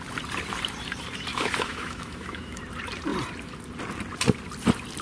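Water trickling and lapping in the shallows, with a few short splashes about one and a half and four and a half seconds in, as small just-released fish stir in the water.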